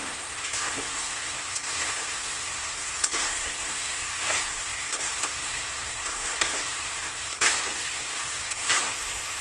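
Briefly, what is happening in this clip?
Metal spatula stirring vegetables in a metal wok as they fry: a steady sizzle.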